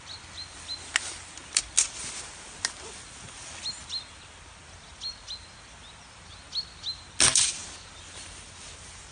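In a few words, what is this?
air rifle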